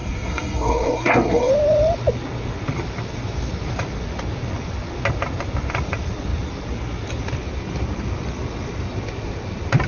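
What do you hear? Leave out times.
Domestic hens clucking now and then while feeding.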